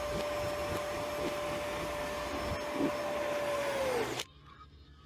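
A small electric motor running with a steady whine over a rushing of air, played backwards; the whine sags in pitch just before it cuts off suddenly about four seconds in.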